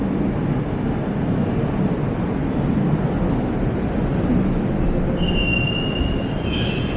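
Moscow metro train running past the platform: a steady rumble, with a short high squeal from the wheels about five seconds in and another brief one just after.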